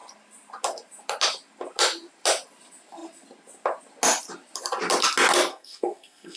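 Steel snap-ring pliers clicking and scraping against the metal retaining ring and end plate of a cordless impact driver's gear housing: a series of sharp metallic clicks and scrapes, busiest about four to five and a half seconds in, with parts knocked against a wooden workbench.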